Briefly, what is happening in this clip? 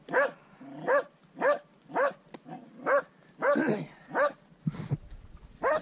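Norwegian elkhound barking steadily at a wild boar it is holding at bay.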